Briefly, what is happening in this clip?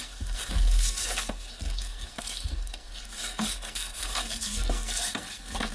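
Metal pizza turning peel scraping and clinking against the stone floor of a portable pizza oven as the pizza is turned, over the crackle of the fire.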